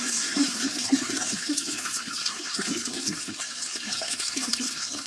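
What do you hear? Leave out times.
A toilet flushing, a steady rush of water.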